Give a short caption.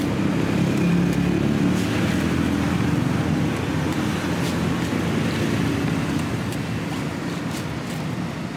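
Steady street traffic noise, with vehicle engines running and passing, and a few sharp knocks scattered through it from a cleaver cutting into a young green coconut.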